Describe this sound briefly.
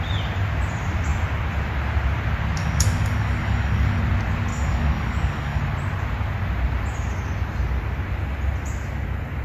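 Steady outdoor background noise with a low rumble, and a few short, high, falling chirps from birds scattered through.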